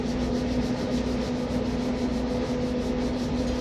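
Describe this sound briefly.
Steady machine hum over an even rushing noise, with faint regular pulsing in the hiss.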